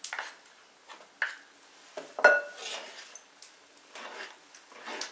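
A spoon scraping and knocking wet bread sponge out of a small bowl, with one sharp ringing clink against the bowl about two seconds in. After that come softer swishing strokes as the sponge is stirred into flour in a large wooden bowl.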